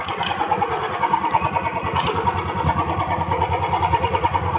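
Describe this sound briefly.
Royal Enfield Bullet 350 BS6's air-cooled 350 cc single-cylinder four-stroke engine, heard at its stock exhaust silencer, firing up on the kick-start and settling into a steady, rhythmic idle.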